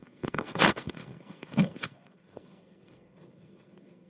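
Handling noise from a phone being moved about: its microphone rubbing and knocking against clothing in a quick run of sharp rustles and scrapes, loudest at the very start and dying away after about two seconds.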